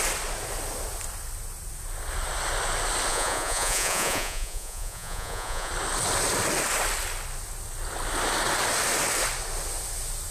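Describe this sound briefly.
Small waves breaking and washing up a sandy beach.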